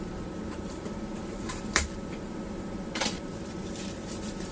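Scattered clicks and crackles of brittle, charred circuit-board material and debris being picked and crumbled away by hand from a fire-damaged amplifier board, the sharpest click about two seconds in and another about a second later. A steady low hum runs underneath.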